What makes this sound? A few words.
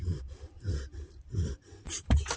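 dog breathing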